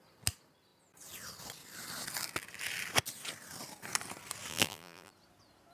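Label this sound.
scroll saw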